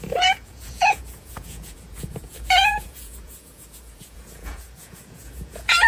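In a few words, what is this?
cat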